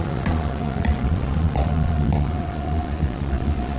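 An inflatable bounce house's electric blower runs with a steady low hum, keeping the house inflated. Over it come sharp knocks about every 0.6 s, four strong ones in the first half and a faint one later.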